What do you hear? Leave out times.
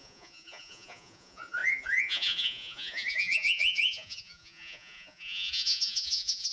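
Chestnut-capped babbler (Timalia pileata) singing.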